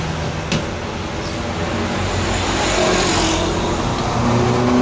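A steady low engine hum from a running motor vehicle, growing louder near the end, with a single sharp click about half a second in.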